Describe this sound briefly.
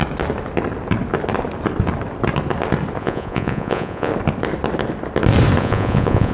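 Fireworks display.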